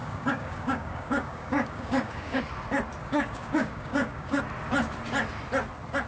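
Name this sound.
Himalayan monal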